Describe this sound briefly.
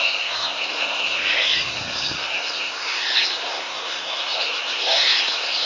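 Many wild songbirds chirping and warbling over each other around a reedy lake.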